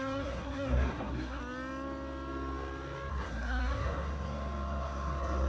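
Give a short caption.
XLPower Specter 700 Nitro RC helicopter's nitro (glow) engine and rotor running hard in flight: a steady high engine note that wavers slightly.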